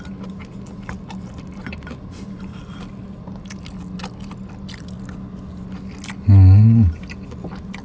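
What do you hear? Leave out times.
Close-miked eating: a metal spoon scraping and clinking in a ceramic bowl and chewing of rice and pork cutlet soaked in stew broth.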